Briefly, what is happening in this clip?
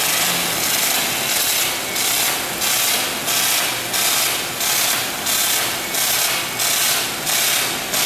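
Robotic MIG welding arc running on an alloy frame.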